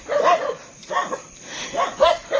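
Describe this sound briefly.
Dogs barking in quick runs of short barks.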